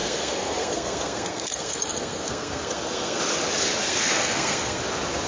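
Steady wash of choppy sea waves with wind buffeting the microphone, and a few brief clicks about one and a half seconds in.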